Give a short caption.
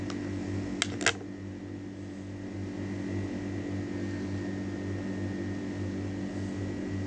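A small electric motor whirring steadily, like a fan.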